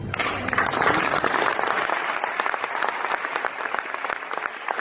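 The last chord of a string orchestra fades out, and audience applause breaks out a moment later and carries on, with single claps standing out from the rest.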